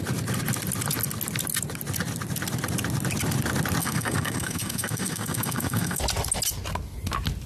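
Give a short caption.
Bow drill in use: the wooden spindle grinding and squeaking in the hearth board as the cord bow is worked back and forth, a fast rasping rub.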